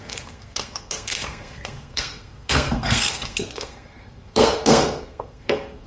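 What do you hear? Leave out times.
Hand tools and loose metal parts being worked on a Honda-clone motorcycle engine as its cylinder head is taken apart.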